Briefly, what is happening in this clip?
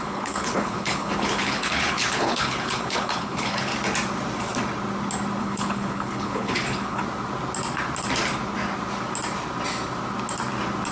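Scattered light clicks and taps as a dwarf hamster is handled over a clear plastic scale bowl, with a faint steady hum underneath.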